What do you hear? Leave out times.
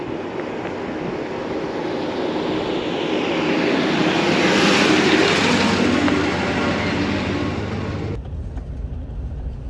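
A vehicle passing on a road.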